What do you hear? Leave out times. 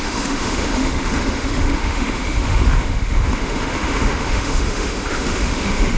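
Wind rushing over a handlebar-mounted action camera's microphone as a mountain bike descends fast, with its tyres rolling over dirt and loose gravel.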